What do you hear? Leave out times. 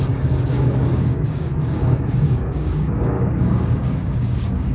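A paper shop towel rubbing and rustling as it wipes old engine oil off an oil filter housing, with light crinkling of a plastic bag. A steady low hum runs underneath.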